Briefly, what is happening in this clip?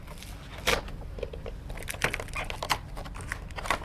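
Paper picture cards being pulled off a whiteboard and handled.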